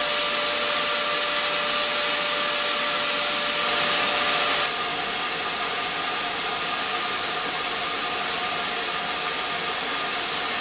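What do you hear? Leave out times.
Vacuum cleaner running steadily, air rushing into its hose nozzle over a steady motor whine.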